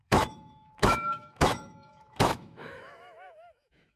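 Four shots in quick succession from an IWI Tavor TS-12 semi-automatic 12-gauge shotgun, about two seconds from first to last, each followed by the clang of a steel target plate that rings on after the shots.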